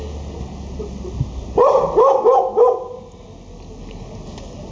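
Border collie puppy barking, four quick high yaps in a row about two seconds in.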